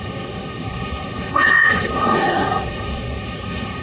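A domestic cat gives one drawn-out meowing cry, about a second and a half long, that starts high and loud and then drops lower, during a tense standoff between a courting tomcat and a female.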